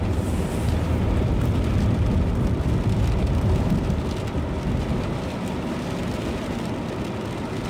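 Inside a car driving on a wet road in the rain: a steady rumble of tyres and engine with a hiss of water and rain. The rumble eases off somewhat about halfway through.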